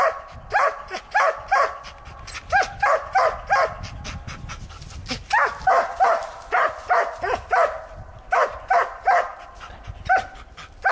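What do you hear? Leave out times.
Laika hunting dog barking steadily at a young lynx it holds up a tree: a working bay, the dog's sign that it has game stopped.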